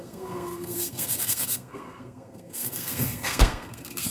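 Toy blocks being handled and pulled out of styrofoam packing: two stretches of rubbing and scraping, then a sharp knock about three and a half seconds in.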